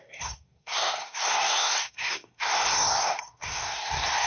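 Toy remote-control 4x4 car's small electric motor and gearbox whirring in about five short bursts of throttle, with brief silent gaps between them.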